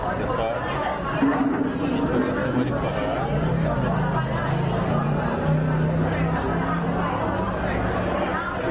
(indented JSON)
{
  "title": "Palmas - TO, Brasil - Vernissage de uma exposição",
  "date": "2010-08-01 19:00:00",
  "description": "Sons de uma vernissage realizada em 2010 no Centro de Criatividade - Espaço Cultural de Palmas/Tocantins.",
  "latitude": "-10.20",
  "longitude": "-48.33",
  "altitude": "253",
  "timezone": "America/Araguaina"
}